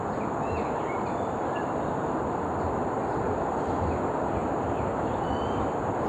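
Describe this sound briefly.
Steady outdoor background noise: an even rushing hum with a steady high whine above it and a few faint short chirps.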